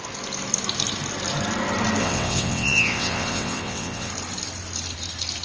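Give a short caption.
Water trickling and dripping down the wires of a birdcage.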